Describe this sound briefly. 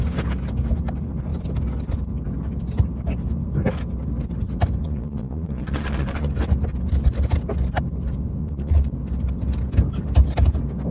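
Typing on a laptop keyboard.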